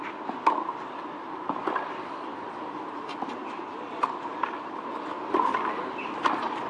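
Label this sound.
tennis ball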